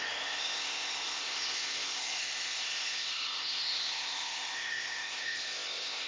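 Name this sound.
miter saw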